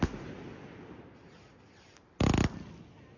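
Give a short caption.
Aerial fireworks going off in waves: rapid strings of sharp bangs and crackling, with a few heavier single reports. The waves are broken by brief lulls.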